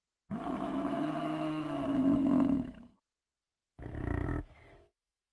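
Water buffalo bellowing: one long low call, then two shorter ones.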